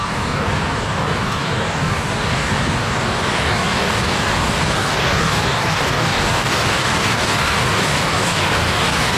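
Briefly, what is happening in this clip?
Steady rushing of river water pouring over low rock-ledge cascades, growing slowly louder as the cascades come closer.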